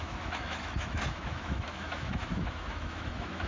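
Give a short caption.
JCB 3CX backhoe loader's diesel engine running steadily under load while its front bucket scrapes and pushes loose gravel, with scattered clatters of stones.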